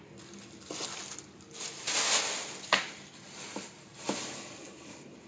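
Clear plastic packaging rustling and crinkling as a plastic-wrapped chair part is handled, loudest about two seconds in. A sharp click follows just after, then two lighter knocks.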